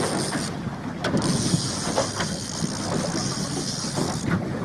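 Wind buffeting the microphone and water washing around a small outboard-powered boat, with scattered irregular clicks and rattles. The high hiss of the wind drops out briefly about a second in and again near the end.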